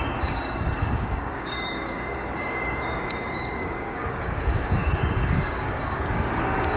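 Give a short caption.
Japanese furin wind chime tinkling in the wind: its clapper strikes the small bell again and again, giving bright, high, overlapping ringing tones. A few low rumbles come and go.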